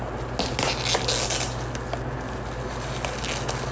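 Clear plastic shrink wrap crinkling and crackling as it is peeled off a cardboard perfume box, with a few sharp crackles about a second in and a brief rustle after.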